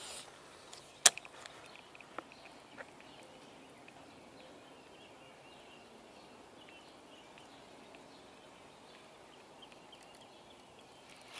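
Baitcasting fishing reel handled at the water's edge: a short hiss at the start, one sharp click about a second in, then a few lighter ticks. Faint steady outdoor background follows, with small handling clicks returning near the end.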